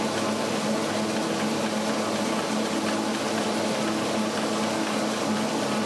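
Hot needle perforator running steadily: a constant mechanical hum with a steady low tone over an even machine noise.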